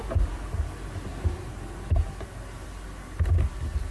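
A few dull, low thumps a second or more apart, with a steady low hum between them.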